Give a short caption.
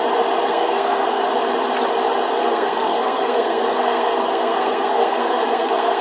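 Steady whirring noise with a constant low hum while pancakes cook in a non-stick frying pan.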